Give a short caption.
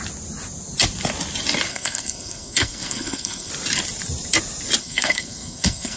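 A short-handled hand pick chopping into dump soil full of rubble.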